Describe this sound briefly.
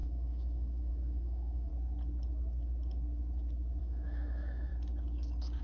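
Plastic Lego bricks clicking as they are picked from a pile and pressed together, a few scattered short clicks over a steady low hum.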